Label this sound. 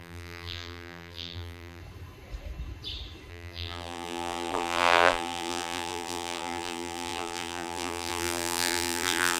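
running water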